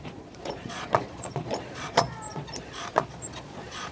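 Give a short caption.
Hydraulic trolley jack being pumped by hand to raise a car.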